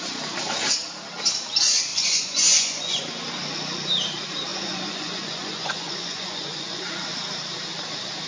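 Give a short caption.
Steady high-pitched drone of forest insects.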